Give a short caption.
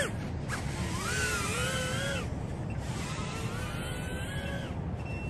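Micro brushless racing quadcopter flying.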